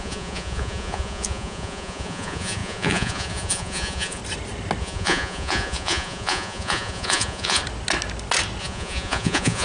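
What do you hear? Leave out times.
Wood being split down into smaller pieces with a bushcraft knife: a few scattered sharp knocks.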